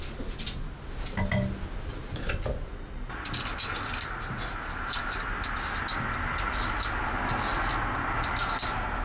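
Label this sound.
gas stove igniter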